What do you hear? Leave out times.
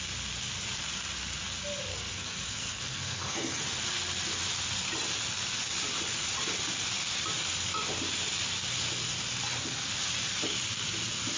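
Shredded vegetables sizzling in a metal wok over a gas flame while a metal spatula stirs them, scraping and tapping against the pan.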